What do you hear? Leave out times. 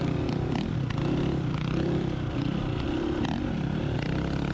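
A vehicle's engine under way, its pitch climbing and dropping again and again as it speeds up and slows down, over a steady rushing noise.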